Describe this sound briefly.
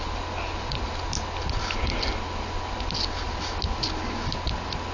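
Computer mouse clicking, a dozen or more sharp clicks at irregular intervals, sometimes two or three in quick succession, over a faint steady hiss.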